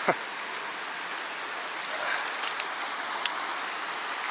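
Shallow mountain stream running over rocks, a steady rush of water. A brief thump about a quarter of a second in, and a couple of faint ticks later.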